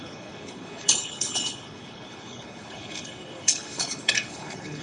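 Metal parts of a motorcycle's automatic centrifugal clutch clinking against each other and against tools as they are handled during dismantling. There is a handful of sharp metallic clinks, a few briefly ringing, about a second in and again around four seconds in, over a steady background hum.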